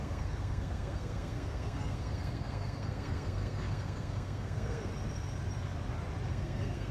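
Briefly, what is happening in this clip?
Heavy diesel machinery running steadily: the engine of a truck-mounted crane hoisting a steel bridge beam.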